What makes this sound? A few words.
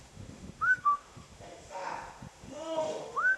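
whistle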